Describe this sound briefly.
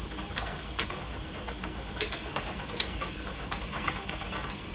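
Schacht Sonata spinning wheel being treadled while plying yarn: faint, irregular clicks and ticks from the wheel's mechanism over a low steady hum.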